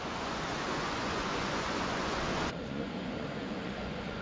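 Steady rushing of wind over the microphone of a camera riding on a bicycle, mixed with tyre and road noise. About two and a half seconds in, the sound cuts abruptly to a duller, lower rush.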